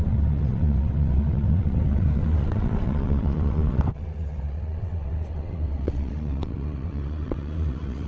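Road and engine rumble heard inside a moving car's cabin, steady and low. About four seconds in it cuts abruptly to a quieter, steady low hum.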